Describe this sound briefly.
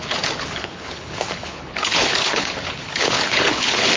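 Close rustling and crunching handling noise.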